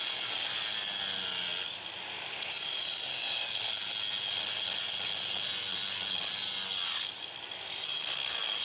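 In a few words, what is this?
angle grinder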